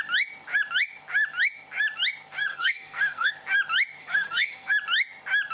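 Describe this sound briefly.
A cockatiel calling over and over in short, sharp chirps.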